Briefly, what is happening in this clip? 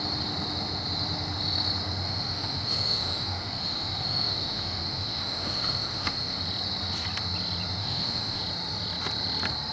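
Steady chorus of crickets: a continuous high trill.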